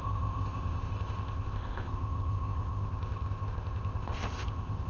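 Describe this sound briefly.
A steady low hum with a faint thin whine above it, from an appliance or fan in the kitchen. A few faint light clicks come as vegetables are pushed off a plate.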